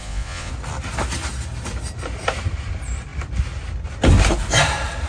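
Factory bump stop of a Sprinter van being worked out of its bracket above the rear axle by a gloved hand: faint scraping and small clicks, then one loud sharp snap about four seconds in as it pops free.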